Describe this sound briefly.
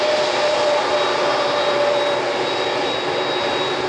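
Airbus A380-861's Engine Alliance GP7200 turbofans running at low power as the airliner taxis.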